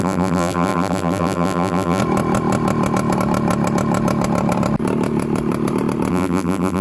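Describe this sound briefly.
Yamaha RS 100's single-cylinder two-stroke engine running and being revved.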